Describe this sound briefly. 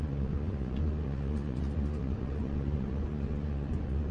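Airliner cabin noise on final approach: a steady, deep rumble of engines and airflow, with a few faint clicks.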